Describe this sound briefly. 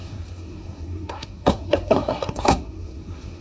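Kitchen handling sounds while rice is measured out from a countertop rice dispenser.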